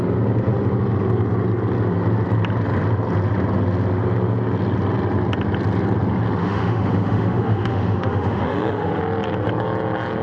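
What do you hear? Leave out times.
Several Cracker Box inboard race boats running hard in a pack across the water, a steady engine drone whose pitch wavers and shifts as the boats pass.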